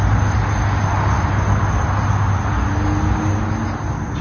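Steady outdoor garden background: a constant low hum and rushing noise, with a thin, continuous high-pitched buzz of insects.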